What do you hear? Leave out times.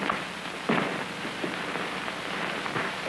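Steady hiss and crackle of an early sound-film soundtrack, with a few scattered knocks: footsteps of people walking across a hard hall floor.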